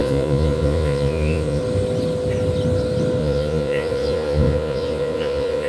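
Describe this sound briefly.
Outdoor ambience: an irregular low rumble of wind buffeting the microphone, under a steady droning tone, with a few short bird chirps.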